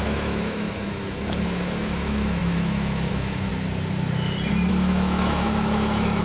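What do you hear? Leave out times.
Coolster 110 ATV's small single-cylinder four-stroke engine running steadily.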